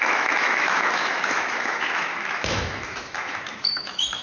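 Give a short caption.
Table tennis rallies: the celluloid-plastic ball clicks sharply off rubber-faced rackets and bounces on the table in quick strings of taps with short pauses between points.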